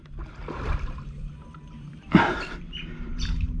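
Water splashing as a hooked cod thrashes at the surface beside the boat. There is one loud splash about two and a half seconds in, over a steady low hum.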